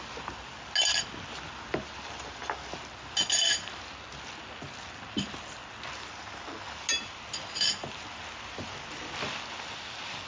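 Wooden spatula stirring a thick mince-and-vegetable mixture in a metal frying pan, with a few short clinks and scrapes against the pan, the loudest about a second and a half, three and a half, and seven seconds in.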